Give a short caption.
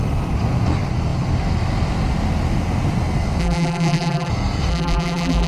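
Onboard sound of a KTM 790 Duke's parallel-twin engine under way, rising and falling in pitch with throttle and gear changes.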